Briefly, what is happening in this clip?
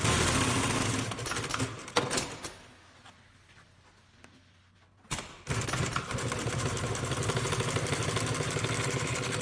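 Computerised twin-needle walking-foot industrial sewing machine stitching through four layers of heavy car-trim material. It runs in two starts.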